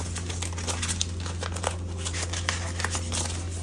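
Paper dollar bills and a clear plastic binder sleeve rustling and crinkling as cash is slid into the pocket, with many small quick clicks and rustles, over a steady low hum.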